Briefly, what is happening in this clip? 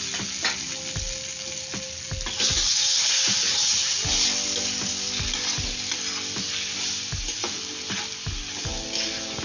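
Gram flour (besan) sizzling in hot ghee in a metal kadhai as a spatula stirs and scrapes it, the sprinkled water cooking off.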